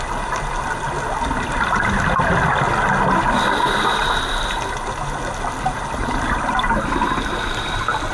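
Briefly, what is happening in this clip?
A scuba diver breathing through a regulator underwater, heard through the camera housing.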